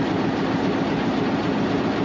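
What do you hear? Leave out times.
PHA-20 diesel-electric locomotive running at standstill at the head of a stopped passenger train: a loud, steady engine drone.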